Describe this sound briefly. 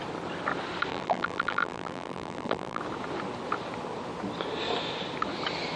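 Wind and lake water noise on a kayak-mounted camera's microphone, with scattered small clicks and knocks from gear being handled on the kayak.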